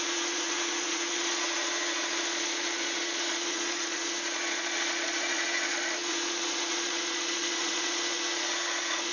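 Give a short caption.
Belt sander and shop vacuum running together, a steady loud whine over a hiss that settles at full speed in the first moment. A knife blank is pressed against the sanding belt now and then to grind its profile, adding short bursts of grinding.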